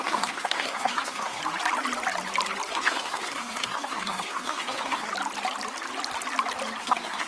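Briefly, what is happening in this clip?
Steady running, trickling water with a dense bubbling crackle, even throughout.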